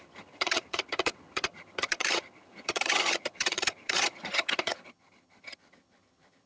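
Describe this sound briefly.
Small metal pen-turning bushings and the turned wooden pen blank being worked off a lathe mandrel by hand.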